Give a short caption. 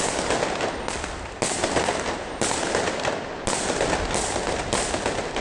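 A 36-shot firework cake firing shot after shot.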